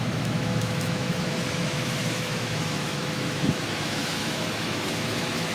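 Heavy rain pouring down, a steady, even rushing hiss.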